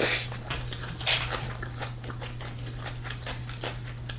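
A person slurping thick ramyun noodles, a loud slurp right at the start and a shorter one about a second later, then quiet chewing with small wet clicks.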